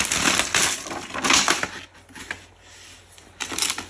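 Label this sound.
plastic bag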